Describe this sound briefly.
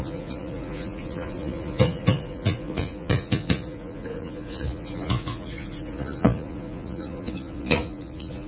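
Water running from a kitchen tap, with dishes and utensils clinking now and then over a steady low hum.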